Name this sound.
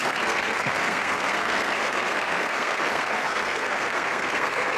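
audience applause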